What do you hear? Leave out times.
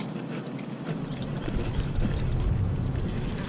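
Spinning reel ticking and rattling as a hooked carp is played.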